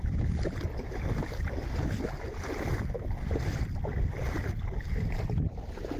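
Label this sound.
wading footsteps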